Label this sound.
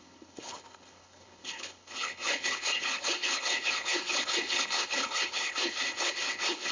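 hand saw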